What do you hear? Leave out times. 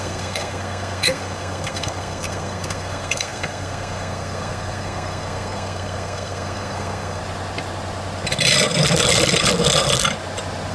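Diesel engine-driven welder (Miller Big Blue 400D) running steadily in the background as a low hum.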